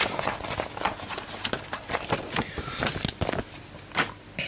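Paper target sheets and card being handled and set down on a table: an irregular string of light taps, clicks and paper rustles.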